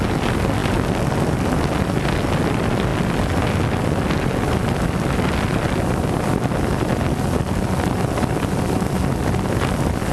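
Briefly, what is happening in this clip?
Quadcopter drone's motors and propellers running steadily, picked up close by its own onboard camera, with wind buffeting the microphone.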